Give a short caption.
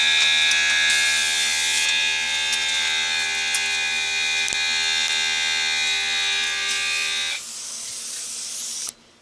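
Air spray gun spraying catalysed high-build primer.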